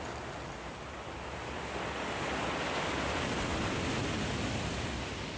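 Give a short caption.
Black Sea surf breaking and washing up a pebble beach.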